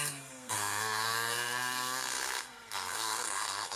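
Motorcycle engine running at steady high revs for about two seconds. It drops off briefly near three seconds, then picks up again with a wavering pitch.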